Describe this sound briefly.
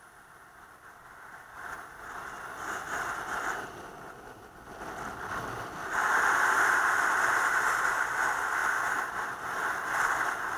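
Vehicle pulling away from a stop and driving at speed, heard from the vehicle itself: road and wind noise with the engine.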